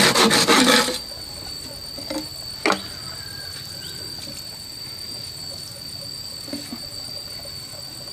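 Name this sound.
hand saw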